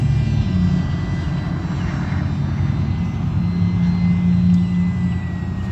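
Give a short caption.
Electric motor and propeller of a Delta Ray One RC airplane droning in flight overhead, with a thin whine that drifts in pitch.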